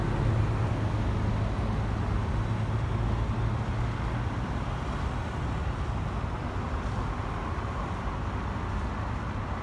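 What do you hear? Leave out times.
City traffic ambience: a steady rumble of passing road vehicles.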